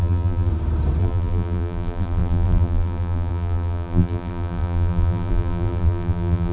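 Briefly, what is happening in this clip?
Alfa Romeo 75 driving in town, heard from inside the cabin: engine rumble with road and tyre noise.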